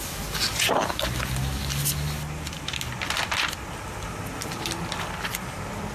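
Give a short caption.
Paper rustling and crinkling as the pages and loose pasted-in sheets of a spiral-bound Maruman Croquis sketchbook are handled and turned.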